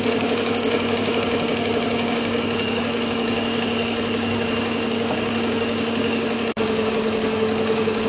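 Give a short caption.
Electric mixer running steadily at one speed, its twin beaters whisking thick chocolate cake batter.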